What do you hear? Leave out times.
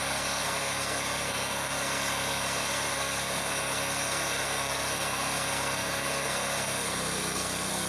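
Wood-Mizer portable sawmill's gas engine idling.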